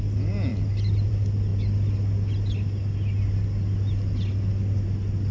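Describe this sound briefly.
Outdoor ambience.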